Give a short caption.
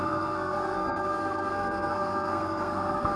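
Steady electrical hum made of several fixed tones.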